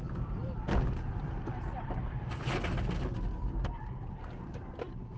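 Steady drone of road and engine noise heard inside a moving car. About a second in there is a single sharp bang, then a short burst of harsh, crunching noise near the middle, as a car close alongside loses control.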